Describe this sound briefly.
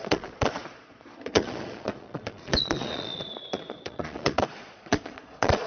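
Fireworks going off in a rapid, irregular series of sharp bangs, some close and some farther off.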